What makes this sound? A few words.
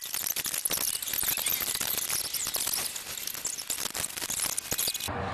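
car parts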